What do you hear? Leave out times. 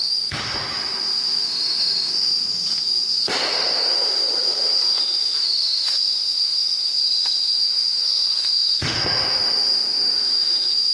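Aerial firework shells bursting.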